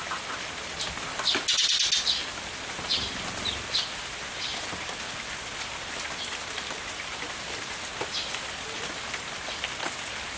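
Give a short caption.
Steady patter of rain with Eurasian tree sparrows chirping now and then.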